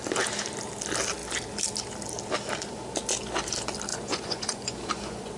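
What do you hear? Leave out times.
A person biting into and chewing lobster meat: a run of many short, irregular mouth clicks and smacks.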